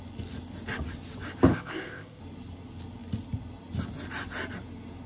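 Short rubbing or scraping strokes in small groups, with one sharp knock a little under one and a half seconds in.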